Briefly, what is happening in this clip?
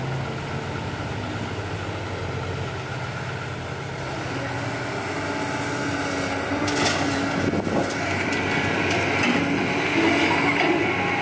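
Diesel engine of a CAT 320D hydraulic excavator running under load as it digs and swings its bucket, its pitch shifting as the hydraulics work, with dump-truck diesel engines running alongside.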